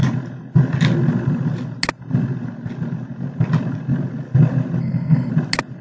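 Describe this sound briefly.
Computer mouse clicking.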